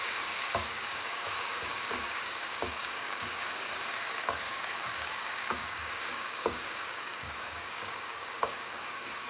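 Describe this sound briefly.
Finely chopped onion sizzling as it goes into hot oil in a stainless steel pan.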